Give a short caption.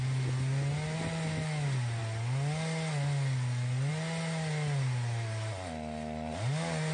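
A 68cc Sachs Dolmar 120si two-stroke chainsaw running under load, ripping a slab along a log in an Alaskan chainsaw mill.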